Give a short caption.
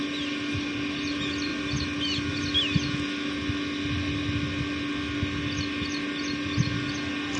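A steady hum made of several even tones, with faint short high chirps scattered through it and a few soft low thuds.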